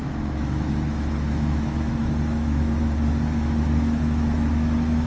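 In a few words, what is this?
boat engine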